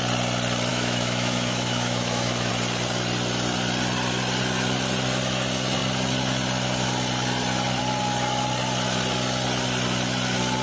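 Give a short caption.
Diesel tractor engine running steadily at a constant speed.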